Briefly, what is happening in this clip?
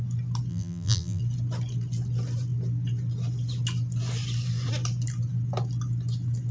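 Close-up eating sounds: chewing and wet mouth noises.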